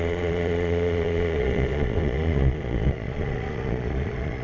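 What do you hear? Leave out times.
Yamaha motorcycle engine running at low speed, its revs climbing and dropping several times as the bike accelerates and slows.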